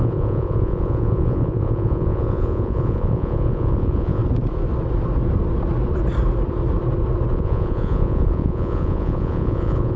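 Wind rushing over the microphone of an onboard action camera on a road bike ridden at race speed: a steady, loud noise with a constant low hum and a few faint clicks.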